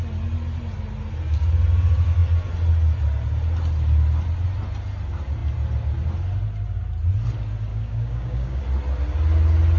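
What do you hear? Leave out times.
Engine of a 1985 Toyota Pickup rock crawler revving up and down as it crawls over boulders.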